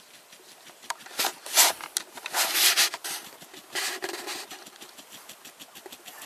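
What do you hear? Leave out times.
Wild turkeys gobbling: a series of rattling calls.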